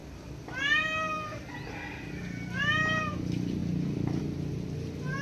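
A cat meowing repeatedly: four separate calls, each rising then falling in pitch, over a low steady hum.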